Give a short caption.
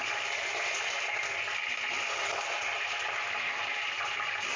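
Whole boiled eggs frying in hot oil in a kadai.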